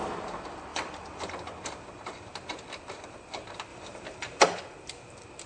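Scattered light clicks and taps of a plastic battery bracket being fitted back into place by hand, with one sharper click about four and a half seconds in.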